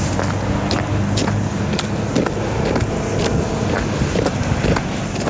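Footsteps on packed snow at a steady walking pace, about two steps a second, over the low hum of an idling engine that fades after the first second or so.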